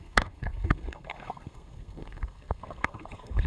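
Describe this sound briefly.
Underwater breathing of a diver on a surface-supplied hookah air line.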